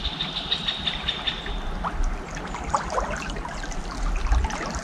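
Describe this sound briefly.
River water trickling and splashing.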